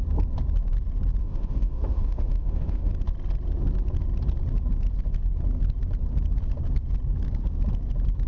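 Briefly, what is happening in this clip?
Road noise inside a car's cabin while driving on a dirt road: a steady low rumble of tyres and engine.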